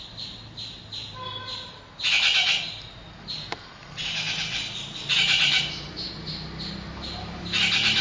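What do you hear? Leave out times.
Rufous treepies calling.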